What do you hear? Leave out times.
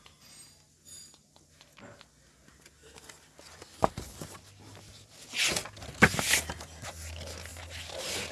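Irregular rustling, crinkling and scraping of sketch-pad paper mixed with handling noise from the phone being moved about.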